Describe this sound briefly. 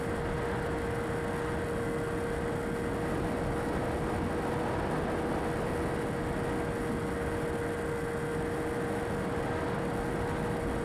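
Radio-controlled model plane in flight, heard from its onboard camera: a steady motor-and-propeller drone over wind rush.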